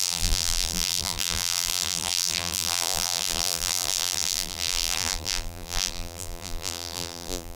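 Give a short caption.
Trading cards and foil pack wrappers being handled by hand.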